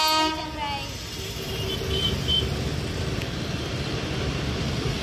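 Passenger train hauled by a WAG-9 electric locomotive running past on the track: a steady low rumble of the coaches' wheels on the rails.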